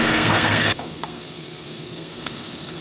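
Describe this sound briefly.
Handheld electric angle grinder grinding down the weld bead along the top edge of a steel excavator boom, a steady hissing grind with a faint whine.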